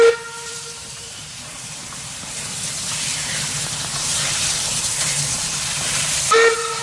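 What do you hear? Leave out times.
Steam whistle of narrow-gauge steam locomotive NM25 blowing a long blast, broken by two short gaps.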